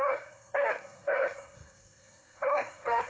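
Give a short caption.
A dog barking in quick runs of short, evenly pitched barks.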